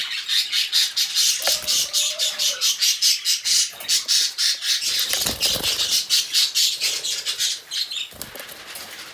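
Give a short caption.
Canaries singing in long runs of rapid, high trills.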